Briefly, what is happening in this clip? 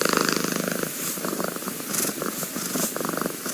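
Domestic cat purring close up.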